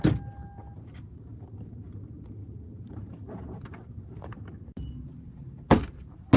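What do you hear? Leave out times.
A Lexus front-door trim panel being pressed and knocked into place by hand, its retaining clips snapping into the door.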